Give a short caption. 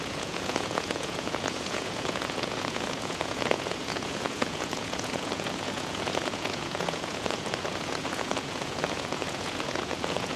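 Heavy rain falling steadily: an even hiss of rain on wet pavement, with many sharp drop ticks close by.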